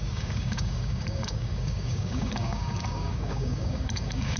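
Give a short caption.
Scattered sharp clicks and crackles of dry leaves and twigs as a young monkey moves about on the ground, over a steady low rumble.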